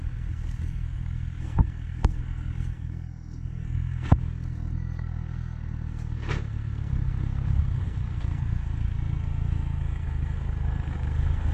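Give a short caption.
Diesel tractor engines running: a steady low engine note throughout.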